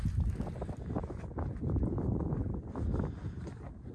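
Wind blowing across the microphone, a low uneven rumble that fades toward the end.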